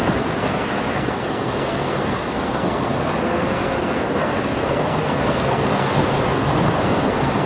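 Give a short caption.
Audi SQ7's V8 engine running as the SUV crawls along a muddy field track, its note swelling a couple of times and getting louder as it comes closer.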